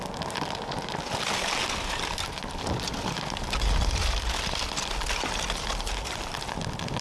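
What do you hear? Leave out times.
Birch bark tinder being worked to light: crinkling and crackling with many scattered sharp clicks, and a few louder, brief rasping bursts along the way.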